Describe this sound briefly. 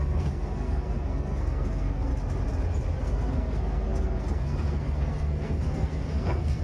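Volvo B7TL double-decker bus under way, heard from the lower deck: the six-cylinder diesel drones steadily, with occasional knocks and rattles from the body.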